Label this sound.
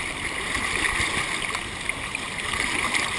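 kayak paddling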